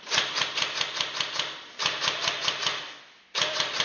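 Systema M4 electric airsoft rifle firing on full auto in three bursts of rapid clicking shots, with short breaks about two seconds in and near the end.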